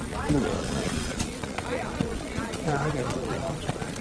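People talking indistinctly, with a few faint knocks of a horse's hooves on soft, muddy ground.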